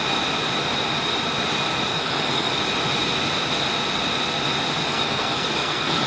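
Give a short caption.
F-35B's F135 turbofan idling during a hot reload: a steady high whine with a strong piercing tone over a hiss.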